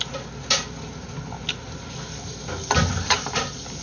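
A spoon clicking and scraping in a bowl of gochujang egg rice, with soft wet stirring sounds; a handful of sharp clicks, the loudest about three seconds in.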